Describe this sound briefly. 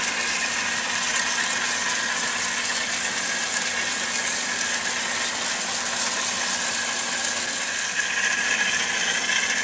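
Model trains running on a layout, a steady whirring hiss of motors and wheels on track.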